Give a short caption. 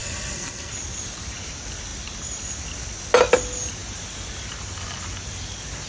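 Insects chirping steadily in the background in a thin, high trill.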